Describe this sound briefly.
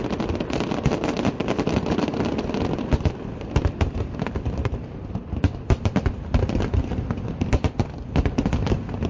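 Fireworks display: aerial shells bursting in a dense barrage of rapid, overlapping bangs and crackles.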